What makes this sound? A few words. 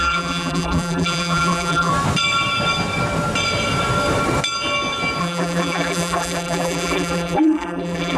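train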